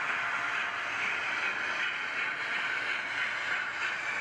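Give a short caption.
H0-scale model train running along the track: a model diesel locomotive hauling passenger coaches past, its electric motor and gears whining steadily with the wheels rolling on the rails.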